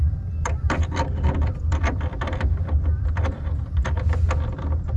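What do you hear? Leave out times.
Many irregular light clicks and taps of a metal conduit fitting and nut being handled and threaded by hand against a metal jon boat hull, over a steady low rumble.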